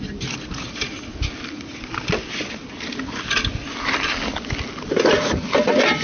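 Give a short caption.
Handling noises of camping gear.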